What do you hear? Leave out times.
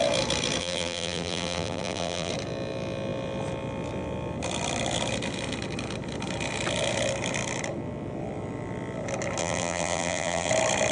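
HO-scale model trains, among them a cast brass Bowser 4-8-2, running on the track. Their small electric motors and gears whir steadily and the wheels rattle on the rails.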